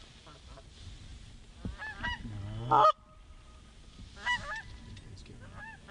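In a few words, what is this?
goose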